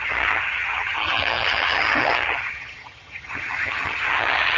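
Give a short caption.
Small waves on a calm sea washing up the beach and drawing back.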